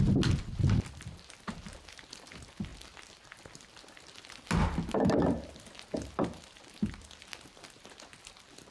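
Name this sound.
wood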